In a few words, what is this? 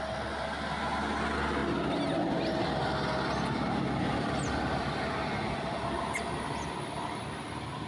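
vehicle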